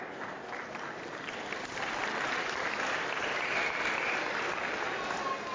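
Audience applauding, starting as scattered claps and building to steady, fuller applause; a loud crash near the end.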